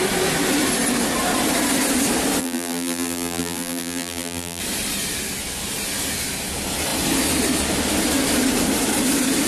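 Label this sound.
freight train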